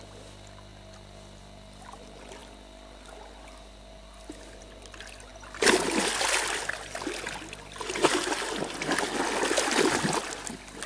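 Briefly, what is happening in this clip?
Water splashing in the river shallows as a big mahseer is grabbed and held by hand at the bank.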